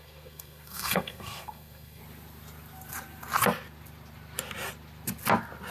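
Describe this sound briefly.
Cleaver cutting through tomatoes on a wooden board.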